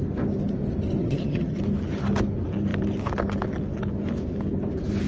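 A steady low machine hum that pulses slightly, under paper and fabric rustling and a few light clicks as a sample page in a binder is turned and smoothed by hand.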